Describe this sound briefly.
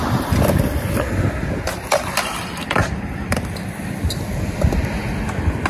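Skateboard wheels rolling on concrete with a steady rumble, broken by sharp clacks of the board.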